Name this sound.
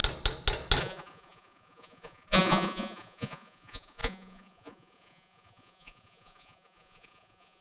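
strainer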